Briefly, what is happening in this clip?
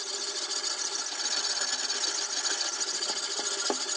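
Sharpening stone on the guide rod of a toohr #2 guided knife sharpener being stroked along a kitchen knife's edge: a steady abrasive rasp of stone on steel.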